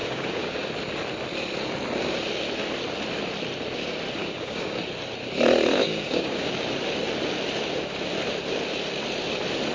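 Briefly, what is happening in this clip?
Dirt bike engine running under throttle on a trail ride, heard through a helmet-mounted camera.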